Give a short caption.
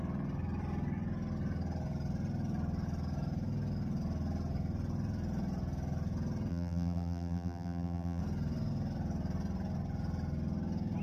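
Motorized outrigger boat's engine running steadily.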